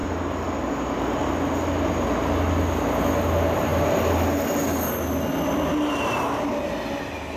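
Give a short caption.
A diesel locomotive passes through the station without stopping.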